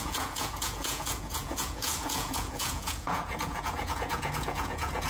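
Kitchen knife chopping fresh coriander and mint on a wooden cutting board, the blade knocking the board about four times a second. About three seconds in, it goes over to quicker, lighter strokes as the herbs are chopped fine.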